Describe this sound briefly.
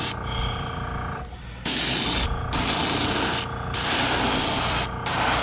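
Airbrush spraying pearl silver paint onto a carved wooden fishing lure in short passes.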